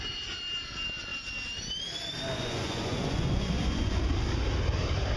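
A Thunderbirds F-16 Fighting Falcon flies low overhead on its recovery to land. Its high turbine whine falls, then rises again about two seconds in, as a deep jet roar swells over the rest.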